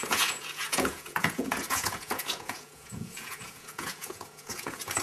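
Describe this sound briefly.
Month-old kittens wrestling and scampering on a floor: irregular scuffling, patter of small paws and claws, with louder flurries now and then.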